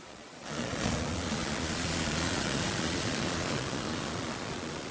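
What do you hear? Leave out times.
Ocean surf.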